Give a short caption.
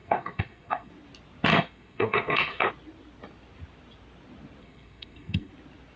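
Plastic LEGO bricks clicking and rattling as a LEGO X-wing model is handled and its parts moved.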